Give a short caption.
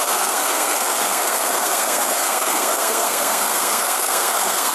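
Steady sound of flowing water from the Große Ohe, a forest river.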